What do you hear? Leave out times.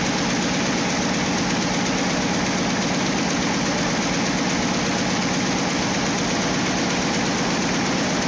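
Schiffli embroidery machine running at speed, its long row of needles stitching in a fast, even mechanical clatter that holds steady throughout.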